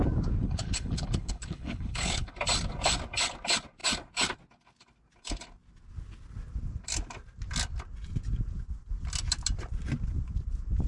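Hand socket ratchet clicking in quick runs as a bolt is tightened, with a short pause about halfway through. A low rumble sits underneath.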